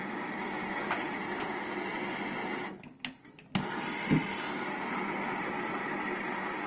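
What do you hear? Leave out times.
Handheld gas torch flame hissing steadily while heating aluminum line set tubing for joining with aluminum brazing alloy.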